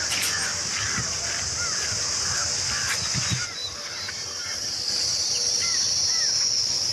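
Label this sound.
bird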